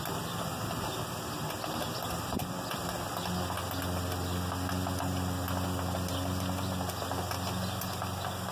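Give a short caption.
Hand tools clicking and tapping on metal bolts and brackets on an engine's intake manifold, in irregular single clicks with a few quick clusters.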